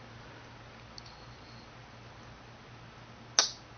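RJ Martin Q36 flipper knife flipped open: a single sharp ka-chunk near the end as the blade snaps out and locks up. A faint tick comes about a second in.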